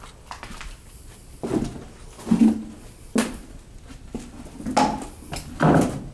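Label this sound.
clinking metal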